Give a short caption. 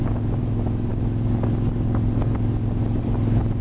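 Tow boat's engine running at a steady towing speed, a loud low drone with an unchanging pitch, heard from aboard the boat.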